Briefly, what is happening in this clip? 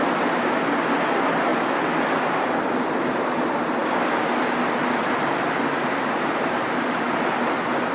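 Metro train running along an underground station platform: a steady rushing noise of the moving train.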